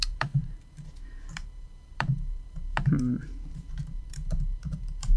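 Scattered, irregular clicks and taps of a computer keyboard and mouse while text settings are edited.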